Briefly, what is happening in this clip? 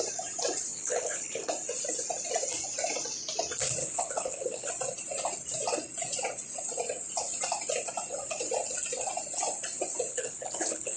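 Rain dripping and pattering onto caladium leaves and plastic plant pots, a dense irregular run of drops.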